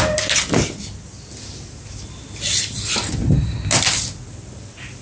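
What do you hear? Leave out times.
Velvet suit fabric rustling and swishing as it is shaken out and spread flat on a cutting table, in two spells.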